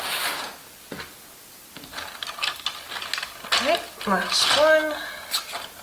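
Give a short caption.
Cardstock papercraft pieces being handled and adjusted by hand: rustling with many light clicks and taps, and a few short rising squeaks as paper surfaces rub.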